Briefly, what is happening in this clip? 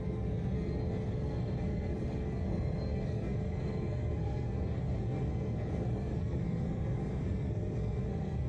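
Steady jet airliner cabin noise during the climb-out of an Embraer E190: a loud, even rumble from its GE CF34-10E turbofan engines and rushing air, with a steady hum above it.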